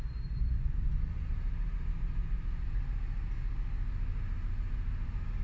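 Chevrolet Trailblazer's 4.2-litre inline-six running steadily at a raised speed of about 1,500 to 1,750 rpm. This is an engine with a misfire.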